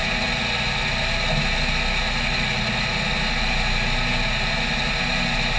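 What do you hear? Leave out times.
CNC mill's spindle and end mill cutting an aluminium plate on a 2D adaptive clearing toolpath: a steady whine with several high tones held throughout.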